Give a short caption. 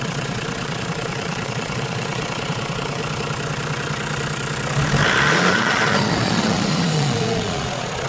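Toyota 1HD-FTE 4.2-litre turbo-diesel straight-six idling steadily.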